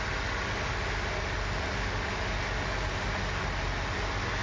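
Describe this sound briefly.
Reliant Scimitar's Ford Essex V6 engine running steadily at an even speed, recorded close over the open engine bay.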